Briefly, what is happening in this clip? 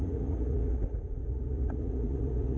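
Steady wind rushing over the microphone of a camera riding in a bicycle road race at racing speed, with tyre and road noise underneath.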